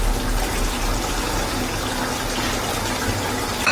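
Steady low hiss of a hot, steaming pot of chicken korma on the stove. Near the end there is a sudden metallic clatter.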